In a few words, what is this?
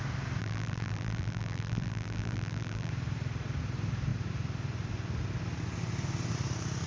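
motorcycle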